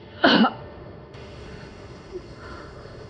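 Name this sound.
cough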